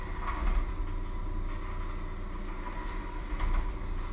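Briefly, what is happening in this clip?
Electric hand mixer motor running steadily in a metal bowl, with three sharp clinks of the beaters or utensils against the bowl.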